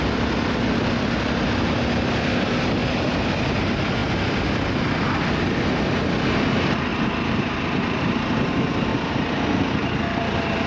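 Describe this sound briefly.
Harley-Davidson Sportster S's liquid-cooled Revolution Max 1250T V-twin accelerating hard, its pitch climbing.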